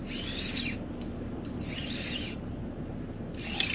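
Fishing reel cranked in short rasping bursts, three times about a second and a half apart, as a shaky-head bait is hopped and the slack reeled in.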